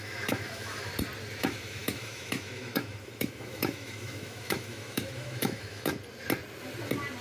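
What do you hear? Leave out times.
Machete chopping along a wooden billet held upright.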